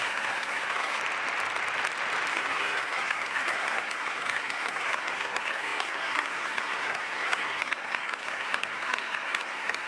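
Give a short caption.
Audience applauding.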